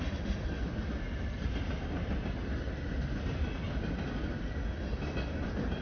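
Freight train cars (boxcars and covered hoppers) rolling past close to the track. A steady low rumble of steel wheels on rail, with light clicks from the wheels.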